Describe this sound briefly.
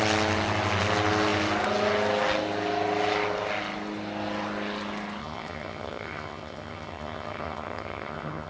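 A Diamond DA42 Twin Star's two propeller engines at climb power as it flies overhead just after takeoff.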